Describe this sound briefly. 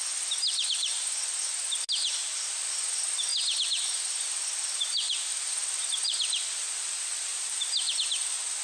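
Insect chorus.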